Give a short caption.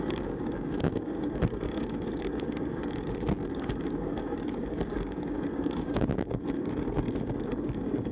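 Steady rushing wind and road noise picked up by a camera on a road bike rolling at about 33 km/h, with scattered small clicks and knocks.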